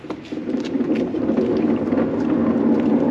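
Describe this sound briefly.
Hexagonal wooden sutra repository (rokkaku kyōzō) being turned by hand at its push-handle.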